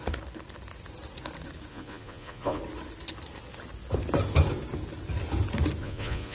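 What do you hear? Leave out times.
Budgerigar chicks shuffling and scratching in wood-shaving nest bedding.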